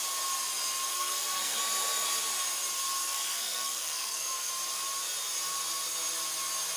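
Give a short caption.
WLtoys V912 micro RC helicopter's electric motors whining steadily in flight, with the whir of its rotors.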